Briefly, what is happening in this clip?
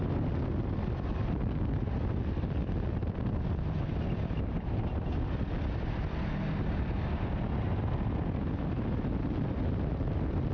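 Heard from inside the cabin of a stripped Ford Crown Victoria race car at speed on a dirt oval: its V8 engine running hard under a steady, heavy rush of wind and chassis rumble, the engine note drifting up and down a little through the laps.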